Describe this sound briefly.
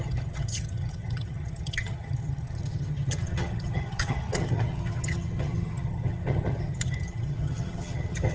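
Grilled whole fish being pulled apart by hand and eaten close to the microphone.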